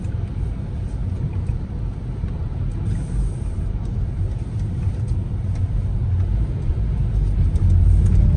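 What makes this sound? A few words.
car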